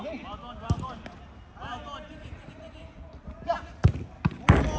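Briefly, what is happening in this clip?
Five-a-side footballers shouting and calling to each other, with sharp thuds of the ball being kicked.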